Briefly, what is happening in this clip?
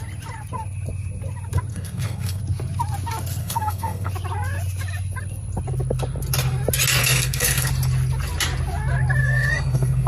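Domestic hens clucking in short soft calls.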